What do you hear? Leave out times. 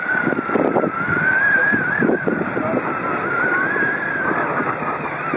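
High-pitched electric drive whine of a small four-wheeled robot rover running across grass, its pitch wavering up and down as it changes speed, with irregular rustles and thumps underneath.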